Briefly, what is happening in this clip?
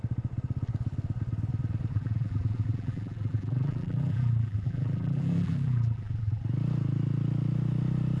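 Honda Grom's 125 cc single-cylinder engine running under way.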